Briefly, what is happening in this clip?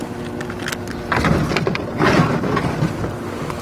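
Fishing tackle being handled while a chatterbait is rigged with a soft-plastic trailer: scattered clicks and knocks.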